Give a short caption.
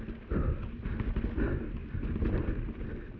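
Santa Cruz Hightower 29er mountain bike descending a wet, rocky trail: tyres on wet ground and rock, with the bike rattling and knocking over bumps and wind rumbling on the camera microphone.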